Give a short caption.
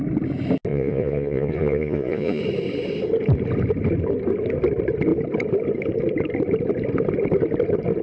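Scuba diver's breathing and regulator bubbles heard underwater through the camera housing: a steady rumbling wash of water noise.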